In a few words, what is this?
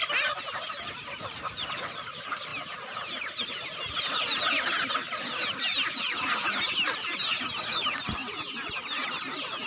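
chicken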